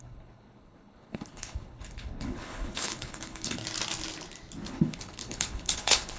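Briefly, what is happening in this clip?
Paper wrapping rustling and crinkling as a piece of jewellery is unwrapped, with many small sharp clicks of metal jewellery being handled.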